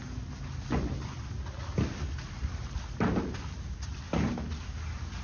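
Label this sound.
thud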